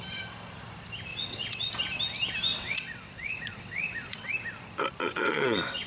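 A songbird repeats short down-slurred whistled notes, about two or three a second. Near the end come a couple of clicks, then a man's loud, falling exhaled "ahh" after a sip of hard cider.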